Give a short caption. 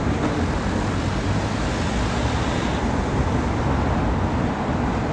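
Steady road traffic noise, an even low rumble from vehicles on the street.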